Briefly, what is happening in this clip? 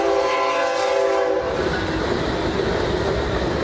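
Double-stack intermodal freight train rolling past close by with a steady rumble and wheel clatter.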